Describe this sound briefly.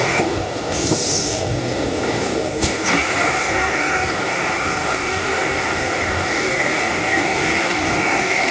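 Automatic toilet paper bundle packing machine running: a steady mechanical whir with several held tones.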